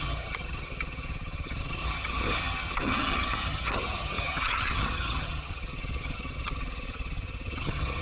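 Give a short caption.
Dirt bike engine being ridden, its revs rising and falling unevenly, with repeated sharp clatters and knocks from the bike over rough trail.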